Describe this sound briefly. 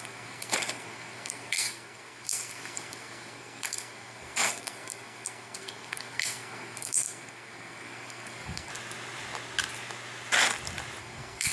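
Irregular sharp clicks and taps of a child eating loose corn kernels from a plate, over a low steady hum.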